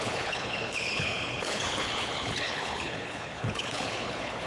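Badminton rally: rackets strike the shuttlecock with sharp smacks several times, and court shoes squeak in short bursts on the floor as the players move.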